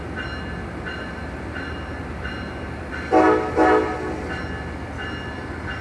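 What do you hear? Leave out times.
A passenger train standing at a station platform, its engine running with a steady low hum.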